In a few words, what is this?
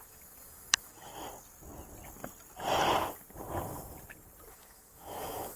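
kayak paddle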